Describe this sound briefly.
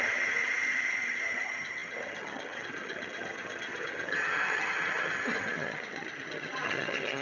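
Model Belgian suburban trams running on an exhibition layout, their onboard sound modules playing realistic tram running sounds, over a steady background of visitors' voices.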